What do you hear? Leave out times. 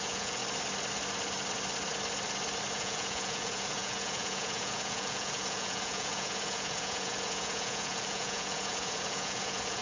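2014 Chevrolet Silverado engine idling steadily, its alternator charging the battery at about 14.8 volts.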